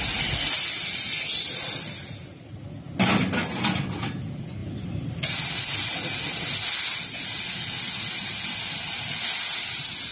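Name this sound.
laser cutter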